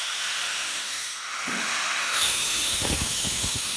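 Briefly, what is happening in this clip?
Electric arc welding on a steel gas cylinder.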